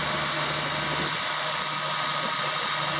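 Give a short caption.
The truck's Caterpillar 3126 inline-six diesel idling steadily at constant speed.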